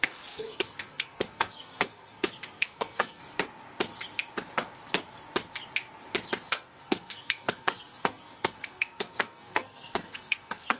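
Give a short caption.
Body percussion phrase played over and over in a steady repeating rhythm: finger snaps mixed with hand slaps on the chest and thigh. A faint steady tone runs underneath.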